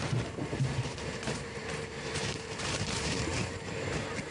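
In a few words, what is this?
room tone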